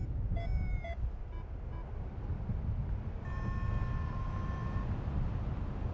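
Wind rushing over the microphone in paragliding flight, with a paragliding variometer beeping: a few short beeps at changing pitches near the start, then one longer steady tone of about a second and a half midway.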